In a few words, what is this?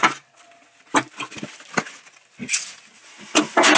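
pouring grit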